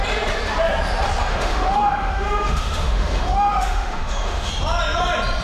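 A basketball being dribbled on an indoor court, with the steady hum of the arena and voices from the crowd and players.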